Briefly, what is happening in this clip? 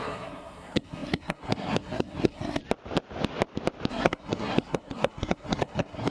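Brothers Pyrotechnics Magneto Burst 49-shot firework cake firing.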